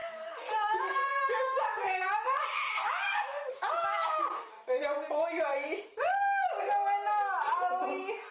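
Women's voices talking excitedly in high pitch, with some laughter, including one long drawn-out high exclamation about six seconds in.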